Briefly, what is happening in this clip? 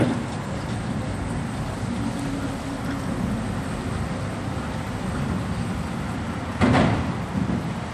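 Forklift truck running with a steady low hum while loading. Several sharp knocks and clanks come through it.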